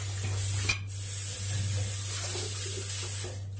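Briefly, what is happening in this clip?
Dishes being washed at a kitchen sink: tap water running with clinks of crockery and cutlery.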